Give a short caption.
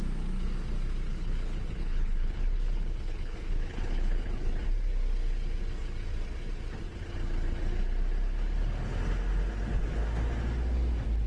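Mahindra Bolero Pik-Up's 2523 cc diesel engine running as the loaded pickup drives along, heard from inside the cab: a steady, low engine drone with slight rises and falls.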